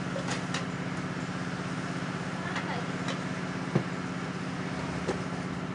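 A steady low mechanical hum, engine-like, with a few sharp clicks and knocks over it; the loudest knock comes about three and a half seconds in.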